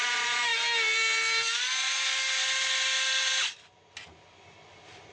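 Cordless Dremel rotary tool with a right-angle attachment and a quick-release abrasive cutting wheel, cutting with a high, steady whine. Its pitch rises slightly about two seconds in, and it stops suddenly after about three and a half seconds.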